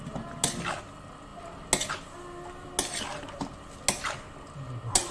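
Raw mutton, onions, tomatoes and spices being stirred together in a metal kadai, with a sharp metal clank of the pan about once a second.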